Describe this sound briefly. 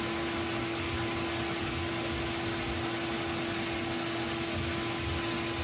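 Vacuum cleaner running steadily through its hose, a constant rushing noise with a steady hum and a high whine, its nozzle held to a cat's fur.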